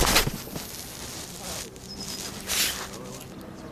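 Clothing brushing and rubbing against a chest-mounted camera's microphone: a loud brush at the start, softer rustling after it, and another brush about three seconds in.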